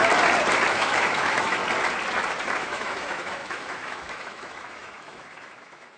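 Audience applauding, fading out steadily until it is gone near the end.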